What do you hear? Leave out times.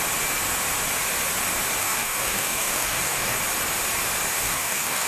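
Homemade sawmill running steadily: a constant hissing mechanical noise with a few thin, even whining tones and no change in pace.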